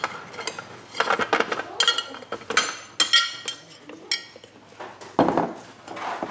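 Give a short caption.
Frozen banana chunks dropping into a Thermomix TM6's stainless steel mixing bowl, with a metal spoon clinking against the bowl and the plastic container as the pieces are pushed out. It is a string of irregular clinks and knocks, each ringing briefly.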